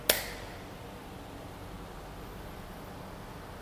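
A single sharp click about a third of a second in as a finger presses the rubber dust cover of a motorcycle's handlebar USB charging port shut, followed by faint room tone.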